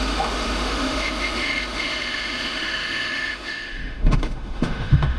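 Milling machine spindle driving a 5 mm M6 tapping drill through a metal bracket, fed gently, a steady motor whine with several tones. It cuts out about three and a half seconds in, followed by a few knocks and clatters.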